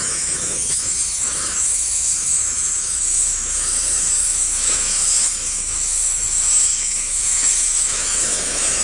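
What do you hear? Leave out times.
Oxy-propane cutting torch hissing steadily while it cuts into a steel mower gearbox and pulley, throwing sparks.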